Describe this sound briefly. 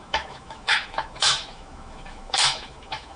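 Irregular sharp plastic clicks and taps as the parts of a Samsung B2100 phone's case are handled and snapped together.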